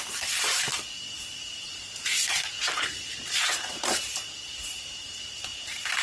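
Sheets of scrapbook paper and sticker sheets rustling as they are lifted and turned over by hand, in two short bouts of handling.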